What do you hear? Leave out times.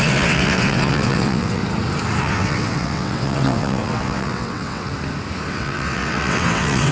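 Road traffic noise: a motor vehicle engine running with a steady low hum under a broad wash of street noise.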